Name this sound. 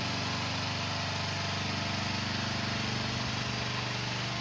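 excavator engine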